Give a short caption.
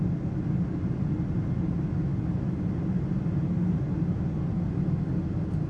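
Boeing 747-8 engine and airflow noise heard inside the cabin in flight: a steady low rumble.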